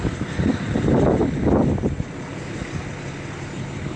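Wind buffeting the microphone in gusts, loudest in the first two seconds, over a steady low hum.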